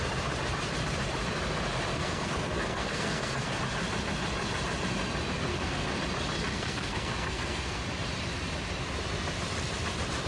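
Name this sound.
freight train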